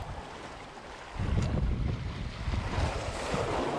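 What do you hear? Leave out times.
Wind gusting over the microphone with waves washing against jetty rocks.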